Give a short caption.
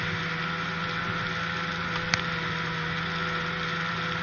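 Snowmobile engine running at a steady cruising speed, holding one even pitch.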